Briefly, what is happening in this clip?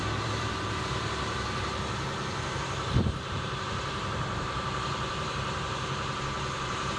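Ford F750 bucket truck's engine running steadily while the Altec aerial device's hydraulics raise and swing the boom, with a steady whine over the engine.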